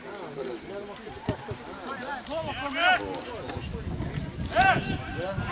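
Footballers shouting short calls to each other across an open grass pitch, a few seconds apart, with a single sharp thud about a second in.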